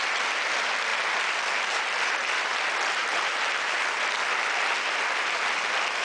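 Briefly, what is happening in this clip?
Audience applauding, a steady dense clapping that holds throughout.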